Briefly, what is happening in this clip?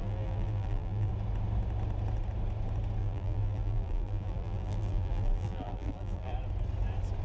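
Polaris Ranger XP 1000 Northstar side-by-side driving along a field track, heard from inside its closed cab.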